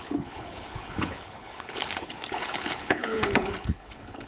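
Clear plastic packaging bag around a bicycle frame rustling and crinkling as the frame is lifted out of a cardboard box, with irregular crackles throughout.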